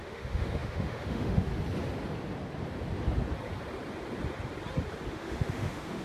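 Ocean surf breaking and washing against a rocky shore, with wind buffeting the microphone in irregular low gusts.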